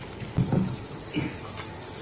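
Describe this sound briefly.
Wet eating sounds of braised cow hooves being chewed and sucked off the bone, over a steady background hiss.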